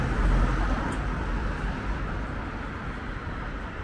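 City street traffic: cars driving past close by, a mix of engine hum and tyre noise, loudest about half a second in and then settling into a steady din.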